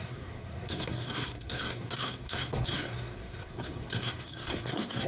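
Small hand trowel scooping and pushing gritty potting soil, mixed with perlite and pumice, into a glazed ceramic pot. Irregular scrapes and light clinks of the trowel against the ceramic start about half a second in.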